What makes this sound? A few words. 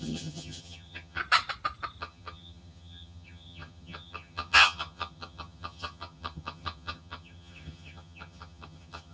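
rooster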